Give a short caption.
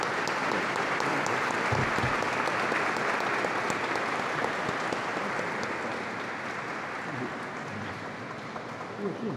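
Audience applauding.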